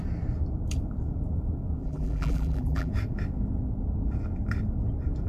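Soft chewing with a few scattered mouth clicks, over a steady low hum inside a car cabin.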